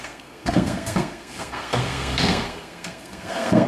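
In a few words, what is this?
household handling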